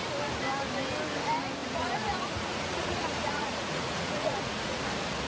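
Steady loud rush of a cascading waterfall tumbling over rock ledges, with faint voices underneath.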